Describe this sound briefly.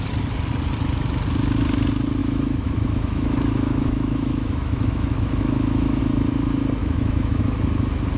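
Suzuki DR-Z400's single-cylinder four-stroke engine running under way on a gravel road. The throttle eases off and opens again several times, over steady wind and tyre noise.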